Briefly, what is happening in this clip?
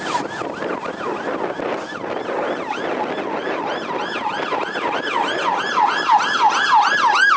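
LNER A4 steam locomotive 4464 Bittern and its support coach passing slowly.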